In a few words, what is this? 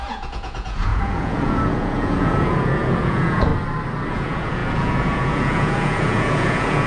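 car engine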